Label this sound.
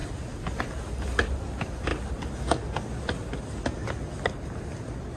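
footsteps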